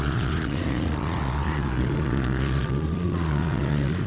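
Several mini quad (youth ATV) engines revving hard together as the pack accelerates away from the start, their pitches rising and falling against one another.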